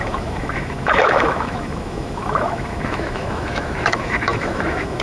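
Water splashing and sloshing as a hooked bream is drawn into a landing net at the water's surface, the strongest splash a little over half a second in. Two sharp clicks follow about three and a half seconds in.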